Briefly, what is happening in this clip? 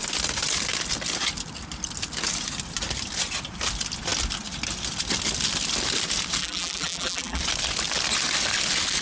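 Aluminium foil crinkling and scrunching as it is wrapped tightly around a potato by hand.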